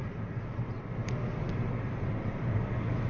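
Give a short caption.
Car driving, heard from inside the cabin: a steady low hum of engine and road noise, with three louder thumps along the way.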